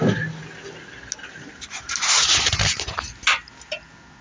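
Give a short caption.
Handling noise: irregular clicks and short rustling bursts as a handheld phone is moved around and things nearby are brushed and touched.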